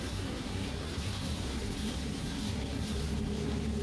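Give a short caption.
A vehicle's engine running steadily as it drives through floodwater, with the wash of water under the tyres.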